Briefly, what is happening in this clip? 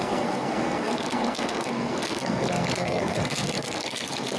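Plastic packaging crinkling and rustling in the hands as small toys are handled.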